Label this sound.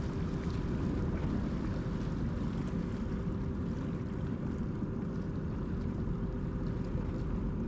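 harbour machinery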